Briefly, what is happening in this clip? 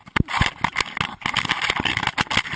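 Constant rubbing and knocking from a GoPro Hero2 in its waterproof housing, jostled on the body of a running Doberman.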